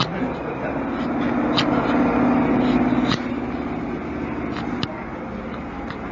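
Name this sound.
screwdriver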